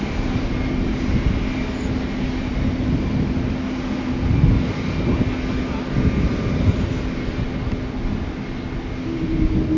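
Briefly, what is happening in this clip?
Embraer E195-E2's Pratt & Whitney geared turbofan engines running at taxi power: a steady jet whine and rumble.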